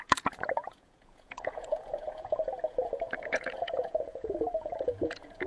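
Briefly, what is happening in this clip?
Seawater splashing and sloshing around an action camera held at the surface as it dips in and out of the water: irregular sharp splashes and gurgles.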